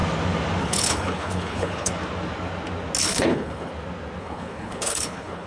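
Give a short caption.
Socket ratchet clicking rapidly as a bolt is run home on an engine-bay bracket, slowly fading, with a few sharper metal clacks.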